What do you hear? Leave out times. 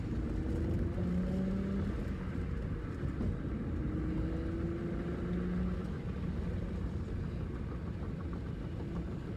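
Infiniti G37's 3.7-litre V6 with an Ark Grip exhaust and Mishimoto intake tubes, heard inside the cabin.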